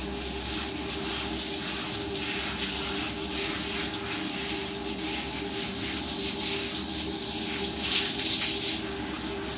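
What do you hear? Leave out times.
Water from a handheld shower hose spraying onto a dog's thick wet coat and splashing on a tiled floor.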